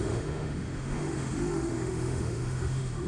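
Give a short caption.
Youth dirt bike engine being ridden hard, its pitch rising and falling continuously as the throttle opens and closes.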